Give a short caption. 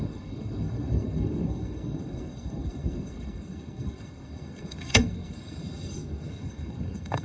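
Thunder rumbling.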